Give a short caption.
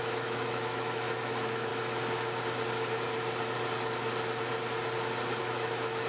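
Metal lathe running steadily with its motor and gear drive giving a constant hum and whine, while a carbide tool turns down brass bar stock to size for a bushing.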